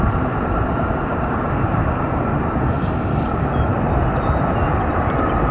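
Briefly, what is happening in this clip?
Airbus A319-132 jet engines running as the airliner rolls out on the runway just after touchdown.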